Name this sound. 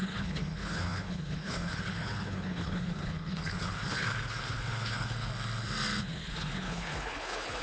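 drift car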